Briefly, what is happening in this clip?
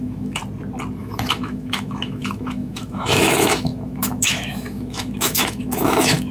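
Close-miked eating of bún riêu crab noodle soup: steady wet chewing with many small mouth clicks.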